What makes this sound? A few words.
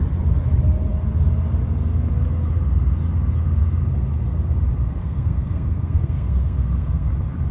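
chicken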